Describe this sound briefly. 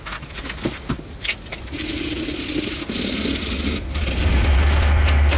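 Pastel crayons scribbling on paper: a run of quick, irregular scratchy strokes.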